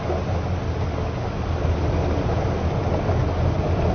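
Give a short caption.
A car driving on a wet road in the rain: a steady rush of tyre and rain noise over a low, even rumble.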